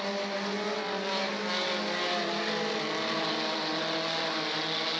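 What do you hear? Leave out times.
A pack of compact dirt-track race cars running laps together, several engines overlapping and rising and falling in pitch as they pass and power through the turns.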